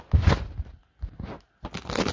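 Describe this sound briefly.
Plastic wrapping being torn and crinkled by hand: irregular crackling and tearing.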